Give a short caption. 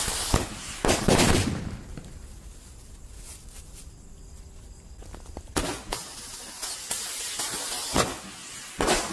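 Fireworks combo of six rockets around a sky shot going off.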